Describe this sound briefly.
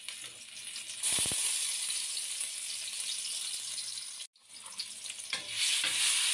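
A pounded paste of garlic, shallots, dried anchovies and red chilli sizzling in hot oil in a non-stick wok.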